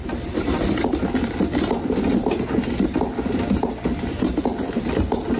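Spin mop being pumped: the plastic spinner basket whirring and rattling as the handle is pushed up and down, spinning the mop head to wring it out, with a sharp click about twice a second at each stroke.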